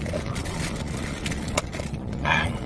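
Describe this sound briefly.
Steady low hum inside a car cabin, with scattered clicks and crackles of foam takeout containers and cups being handled.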